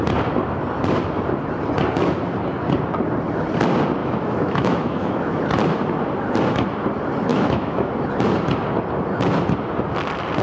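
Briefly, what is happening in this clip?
Aerial firework shells bursting in a steady barrage.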